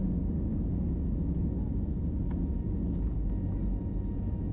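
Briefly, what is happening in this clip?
Jet airliner's turbofan engines at takeoff thrust as the plane lifts off and climbs, heard inside the cabin by the window: a loud, steady low rumble with a faint steady whine over it.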